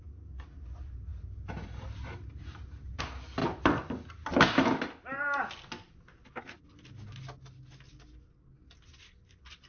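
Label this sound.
screw gun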